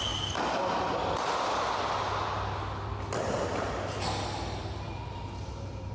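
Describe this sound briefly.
Badminton rally in an echoing hall: several sharp racket strikes on the shuttlecock at irregular intervals.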